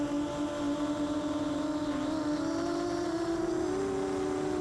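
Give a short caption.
Brushless motors and propellers of a 250-size Nighthawk racing quadcopter whining in flight, heard from its onboard camera. The pitch sags a little.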